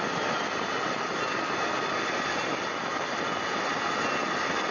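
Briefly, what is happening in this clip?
Steady jet aircraft noise in flight: an even rushing sound at constant loudness, with a faint high whine that slowly wavers in pitch.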